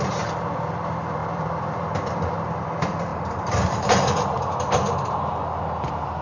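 Metal baking tray knocking and scraping as it is slid onto an oven's wire rack, with a few short clatters and the loudest knock about three and a half seconds in, over a steady low hum.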